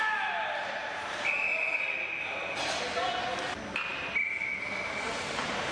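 Ice hockey arena sound: spectators' voices and game noise throughout, with a few knocks. Two long, flat, high-pitched tones cut through it, the second a little lower than the first.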